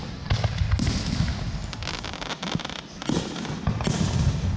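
Aerial firework shells bursting: five sharp bangs, two close together about half a second and a second in and three more near the end, with a stretch of light crackling between them.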